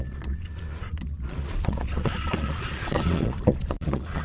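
Handling noise on a fishing kayak while a hooked fish is played: irregular small knocks and clicks from the rod, reel and hull over a steady low rush of water and wind.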